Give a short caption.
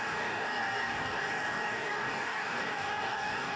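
GIDUE MASTER Combat flexographic label press running at speed: a steady mechanical hum with a constant whine over it, unchanging throughout.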